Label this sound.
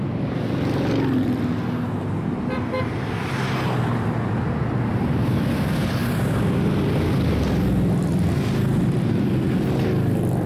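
motorcycle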